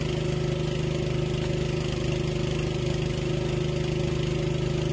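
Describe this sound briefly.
Small engine idling steadily, a constant mechanical drone with little change.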